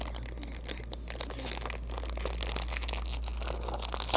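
Crinkling of a Takis chip bag as it is handled and squeezed: a dense run of fine crackles, with a louder burst near the end.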